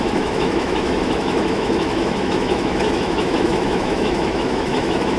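A steady mechanical whir in the background, with faint light ticks now and then.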